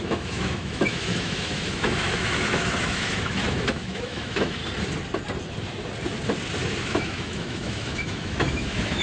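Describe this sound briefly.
Long freight train of boxcars and covered hopper cars rolling past close by: a steady rumble of wheels on rail, with frequent clicks as wheels cross rail joints and brief high wheel squeals here and there.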